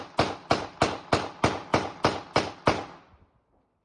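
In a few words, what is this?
gunshots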